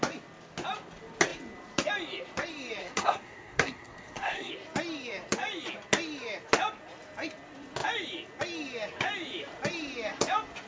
pounding mochi in Nara by Biagio Azzarelli